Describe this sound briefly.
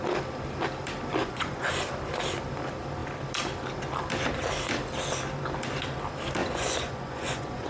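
A person chewing and biting food eaten by hand, close to the microphone, with many small wet mouth clicks and crackles.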